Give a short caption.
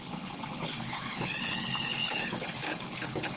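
A wooden spatula stirring chunks of beef through thick gravy in a steel pot: faint wet squelching with small clicks of the spatula against the pot.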